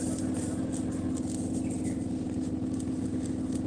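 Ghee sizzling and crackling in a small pan as mustard seeds, cumin powder and turmeric fry in it for a tadka. A steady low hum runs underneath.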